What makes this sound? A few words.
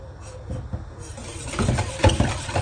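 stirring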